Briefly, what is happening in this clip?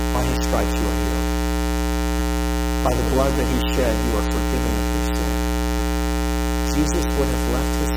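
Steady electrical mains hum with a stack of overtones, picked up by the recording. Faint, indistinct speech comes through now and then beneath it.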